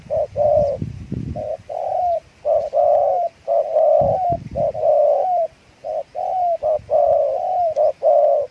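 Spotted dove cooing over and over in short, quick coo notes, about two a second, with only brief pauses. A low rumble comes in under the coos in the first second and a half and again about four seconds in.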